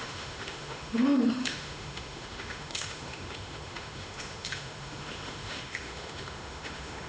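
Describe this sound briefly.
People slurping and chewing noodles.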